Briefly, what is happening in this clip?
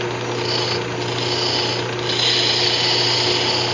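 A fingernail gouge cuts a spinning cocobolo blank on a wood lathe: a scraping hiss that comes and goes as the tool is worked along the wood.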